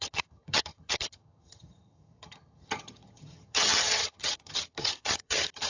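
Socket tool working the axle bolts on a Ford F350's front hub: a run of sharp metallic clicks, with a louder half-second burst about three and a half seconds in and quicker clicks after it.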